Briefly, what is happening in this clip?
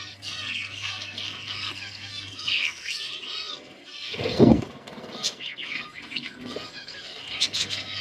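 A flock of budgerigars chattering and chirping without pause, a busy mix of warbles and short squawks.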